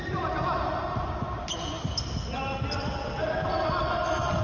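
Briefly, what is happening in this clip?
Basketball dribbled on a hardwood gym floor, with players' shoes squeaking and their voices calling out in an echoing hall.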